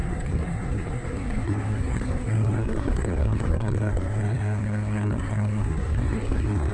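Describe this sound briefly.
Scale RC Drifter ultralight model's motor and propeller running steadily in flight, heard from the tail with a rush of wind over the camera.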